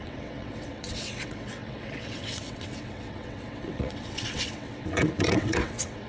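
Soft rustling of lace and a paper tag being handled on a tabletop, then a quick cluster of several loud knocks about four and a half seconds in.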